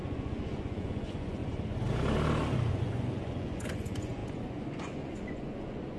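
Motor scooter riding slowly, its engine running under a steady noise that swells louder for about a second around two seconds in, with a few sharp clicks later.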